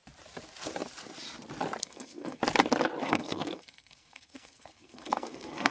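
A cardboard box being tilted and handled, with loose small objects inside rolling and knocking against the cardboard. There are two spells of rustling and clattering, with a short lull between them.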